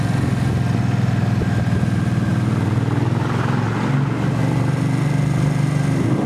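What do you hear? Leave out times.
Motorcycle engine running while riding, over a low rumble.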